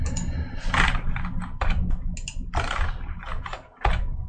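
Irregular clicks and taps from a computer keyboard and mouse, a handful of separate keystrokes and button clicks spread over a few seconds.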